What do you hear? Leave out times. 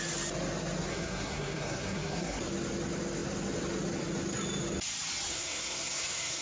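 Steady mechanical noise with a hiss and a hum.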